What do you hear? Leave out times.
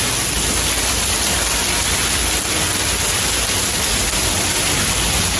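Heavy rain falling steadily in a thunderstorm, with low rumbles of thunder swelling up now and then.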